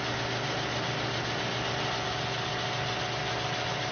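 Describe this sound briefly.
Kearney & Trecker 2HL horizontal milling machine running on a test run with its feed distribution unit freshly reinstalled: a steady motor hum and gear whir with a few held tones over a bright hiss.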